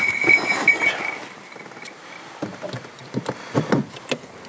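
A car's warning chime beeps quickly in the cabin, with knocks and rustling as someone settles into the driver's seat. The beeping stops about one and a half seconds in. A click and a few sharp knocks follow, the loudest about four seconds in.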